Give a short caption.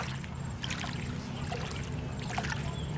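Outdoor lakeside ambience: a steady low rumble with a few short, sharp chirps.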